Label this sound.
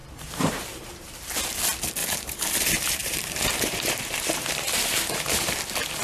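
crinkling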